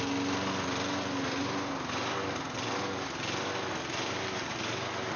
Niederrieden, Deutschland - Lawn mower
a guy shearing lawn